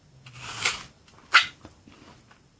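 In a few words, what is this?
apple bite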